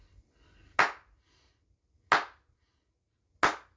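Three sharp single hand claps, evenly spaced a little over a second apart.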